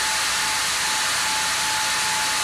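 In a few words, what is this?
band saw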